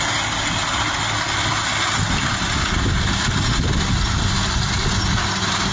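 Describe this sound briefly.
Tractor engine running as it drives a front-mounted reaper through standing wheat.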